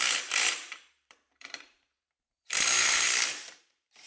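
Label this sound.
impact driver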